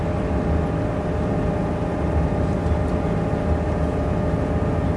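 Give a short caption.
Volvo Citybus double-decker on the move, its engine and drivetrain running steadily: a constant low drone with a steady whine over it, heard from inside the upper deck.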